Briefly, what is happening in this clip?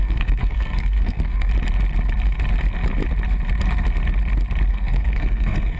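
Heavy wind buffeting and rumble on the microphone of a camera moving quickly along a dirt track.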